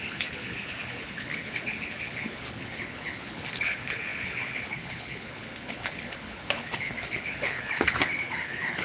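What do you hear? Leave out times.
Birdsong chirping steadily in the background.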